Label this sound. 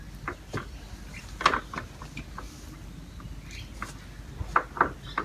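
lattice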